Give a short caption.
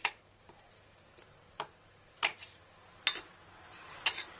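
Kitchen knife cutting asparagus on a plastic cutting board: about a dozen sharp, irregular taps of the blade on the board.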